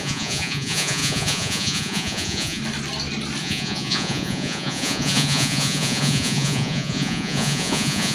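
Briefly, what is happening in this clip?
Water splashing and sloshing as 1.5-litre plastic bottles are rinsed and shaken by hand, over a steady low hum.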